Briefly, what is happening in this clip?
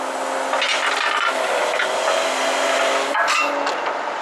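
Excavator swing bearing ring, hung on lifting chains, being lowered onto the lower carriage, with metal knocks and scraping as it touches down.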